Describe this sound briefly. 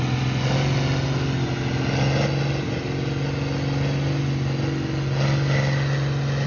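John Deere tractor's diesel engine running hard under load, pulling a weight-transfer sled, with a steady engine note and a high whine that climbs slowly through the pull.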